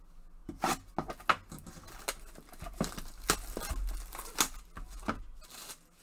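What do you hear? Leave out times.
A cardboard trading-card box being handled and opened by hand: scattered rustles, taps and scrapes of cardboard and packaging.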